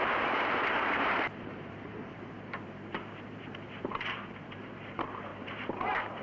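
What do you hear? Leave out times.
Crowd noise from a packed grandstand at a tennis match.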